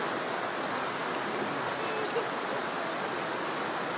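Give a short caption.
Steady rushing of a mountain stream running over rocks, an even, unbroken wash of water noise.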